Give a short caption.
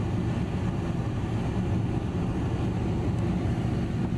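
Steady low rumble of a car driving at road speed, heard from inside the cabin: tyre and engine noise with no sharp events.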